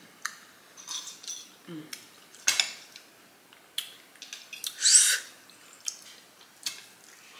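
Someone eating soup: a spoon clinking sharply against the bowl several times, with slurping and lip-smacking chewing between the clinks.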